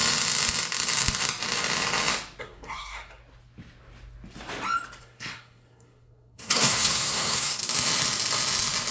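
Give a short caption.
MIG welder arc crackling on steel: a string of short tack welds.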